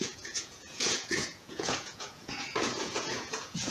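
Small cardboard box being handled and opened by hand: irregular rustling and scraping of cardboard and paper packing, with a sharp tap about a second in.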